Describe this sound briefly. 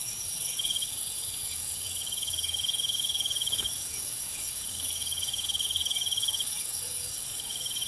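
Insect chorus.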